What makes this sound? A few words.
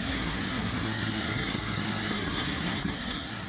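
ATV engine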